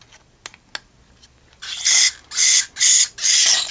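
Aerosol can of carburetor cleaner sprayed through a small-engine carburetor's fuel passage with an extension straw: a couple of light clicks, then about five short hissing bursts from about two seconds in. The passage is being tested and turns out clogged, so little cleaner comes through.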